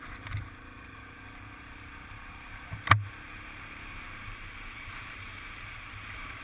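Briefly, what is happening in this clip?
Motorcycle engine running at riding speed with steady wind and road noise.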